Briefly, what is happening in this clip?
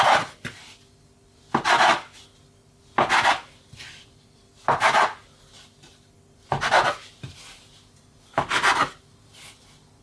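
Metal bench scraper cutting through bao dough and scraping down onto a wooden chopping board.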